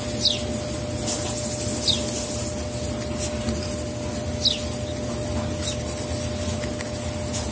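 Pen writing on ruled notebook paper: faint scratching of the nib along the lines over a steady low hum, with a few short, high, falling chirps in between.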